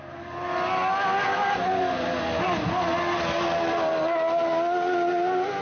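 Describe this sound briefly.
Hill-climb race car's engine at full throttle through corners.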